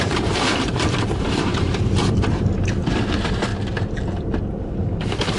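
McDonald's paper takeout bag crinkling and rustling as a hand rummages through it, unevenly, loudest in the first second.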